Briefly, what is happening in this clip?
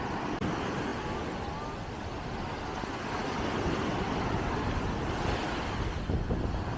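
Surf breaking and washing up on a sandy beach: a steady rushing noise that swells and eases.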